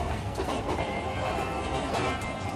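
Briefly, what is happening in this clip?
Running noise of a JR West 223-series electric train, heard from inside a passenger car: a steady rumble with the clickety-clack of wheels over rail joints.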